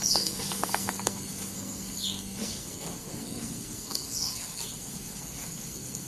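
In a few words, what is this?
plastic case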